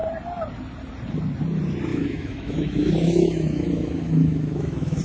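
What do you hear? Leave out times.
A vehicle engine running at a roadside.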